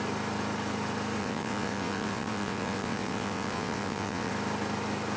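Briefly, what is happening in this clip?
Small stationary engine running at a steady speed, driving a meat-and-chili grinder that is grinding chili paste.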